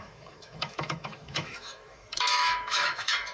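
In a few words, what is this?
key cutting machine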